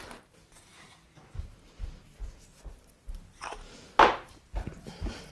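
Wooden pepper mill grinding over a stainless steel bowl, then a metal spoon stirring thick meat-and-vegetable filling in the bowl, with dull knocks and a louder scrape about four seconds in.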